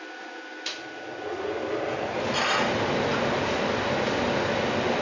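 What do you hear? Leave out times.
Stick (MMA) arc welding with a 3.25 mm basic electrode at 100 amps on a Weldkar 1630 inverter.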